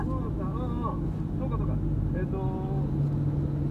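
Steady car running noise heard from inside the cabin while driving: a constant low engine hum with road noise beneath, with talk laid over it.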